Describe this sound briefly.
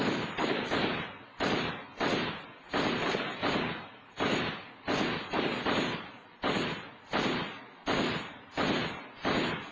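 Gunfire from several 7.62 mm NATO weapons firing together: about thirty loud reports.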